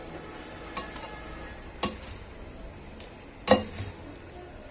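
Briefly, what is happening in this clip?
Dressing being poured over and stirred into a chopped salad in a glass bowl: a faint steady hiss with several sharp, irregularly spaced clicks against the glass.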